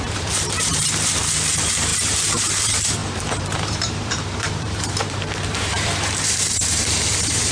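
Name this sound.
birdseed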